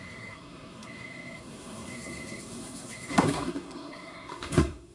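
Passenger train door-closing warning: a high beep repeating about once a second, then the sliding doors shut with two loud thuds about a second and a half apart.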